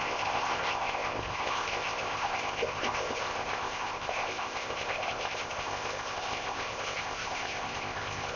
Śródmieście Północne, Warszawa - Fontanna Palac Kultury i Nauki (b)
Fontanna Palac Kultury i Nauki (b), Warszawa